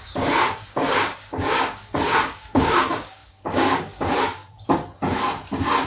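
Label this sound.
file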